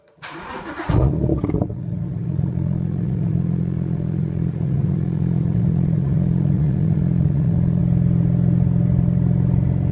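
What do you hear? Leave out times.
BMW 128i 3.0-litre inline-six heard straight from its twin tailpipes with the muffler deleted.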